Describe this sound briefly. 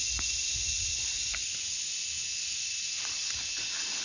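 Steady high-pitched drone of an insect chorus.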